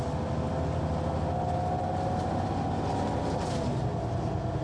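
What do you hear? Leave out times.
Caterpillar C9 ACERT diesel engine of a 2004 Neoplan AN459 articulated bus, heard from on board while the bus is running.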